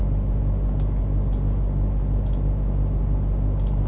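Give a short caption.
Scattered sharp clicks at a computer, some in quick pairs or a quick run of three, over a steady low electrical hum.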